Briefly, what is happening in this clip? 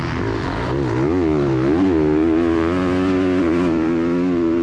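Motocross bike engine heard from on board at race pace, its revs climbing and dropping again and again through the gears and over the track.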